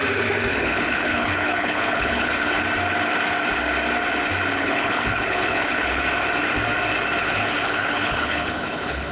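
Electric burr coffee grinder switched on and running steadily, grinding coffee fine for espresso: a high, steady whine over a grinding hiss that starts abruptly and eases off slightly near the end.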